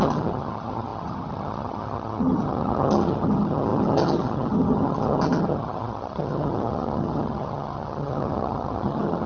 Catonsville, MD, USA - Traffic heard from under bridge
The muffled sounds of cars passing only a few feet above, recorded with a Tascam DR-40.
Ellicott City, MD, USA, 6 November